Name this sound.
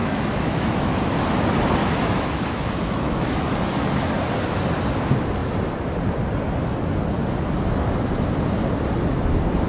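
ocean surf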